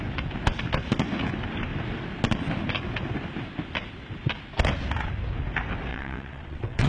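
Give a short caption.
Fireworks display of aerial shells bursting in rapid succession: a dense, continuous barrage of sharp bangs and crackle.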